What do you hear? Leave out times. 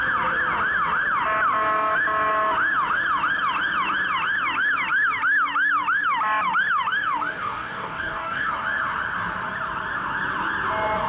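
UK fire engine sirens responding: a rapid rise-and-fall wail, at times two sirens overlapping, switching in places to a steady two-tone.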